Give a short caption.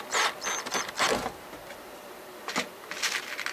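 Hand work on wooden birdhouse parts: four sharp wooden knocks.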